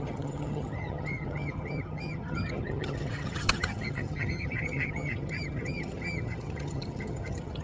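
Young waterfowl (cygnets or goslings) peeping: runs of high, arched peeps, about three a second, in three bursts, over a steady low background noise. A single sharp click about three and a half seconds in.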